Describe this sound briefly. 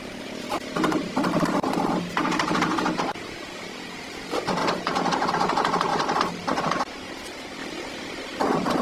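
Ceramic wall tiles being pressed and rubbed back and forth into cement mortar by hand.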